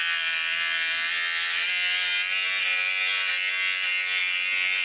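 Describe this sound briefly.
Electric beard trimmer running steadily, its blades cutting beard stubble as it is drawn along the jaw and neck.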